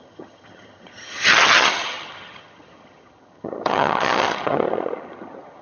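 Small Sky Rocket firework launching with a whoosh that swells and fades about one and a half seconds in. About four seconds in it bursts in the air with a sharp crack, followed by a hiss that fades over a second or two.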